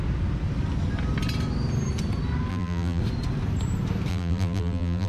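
Steady rumble of street traffic, with scattered clicks and clatter.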